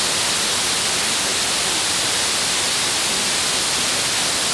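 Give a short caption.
Steady FM radio receiver hiss, loudest in the treble, with the distant 56.4 MHz station's signal faded down into the noise so that its speech cannot be made out.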